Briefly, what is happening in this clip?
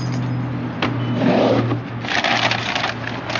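Plastic Playmate cooler being opened.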